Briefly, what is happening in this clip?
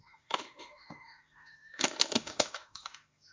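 Scissors cutting a thin clear plastic cup: irregular crackling and snipping of the brittle plastic, in loud clusters of clicks with gaps between.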